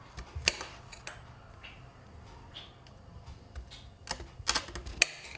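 A kitchen knife clicking and tapping on a glass cutting board as button mushrooms are sliced. There are several sharp, separate clicks, the loudest about half a second in and a cluster of them near the end.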